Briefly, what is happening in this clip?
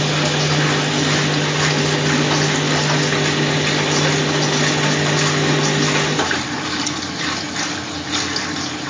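Candy Grand'O Vita front-loading washing machine filling for its softener rinse: water pouring steadily into the drum.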